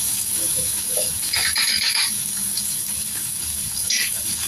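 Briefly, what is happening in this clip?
Cubed elephant foot yam frying in oil in a stainless steel pan, giving a steady faint sizzle.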